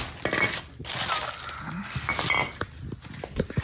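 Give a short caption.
Steel parts of a shrink-wrapped hex bar being unpacked and handled: plastic wrap and cardboard rustling, with metal pieces clinking and knocking against each other several times.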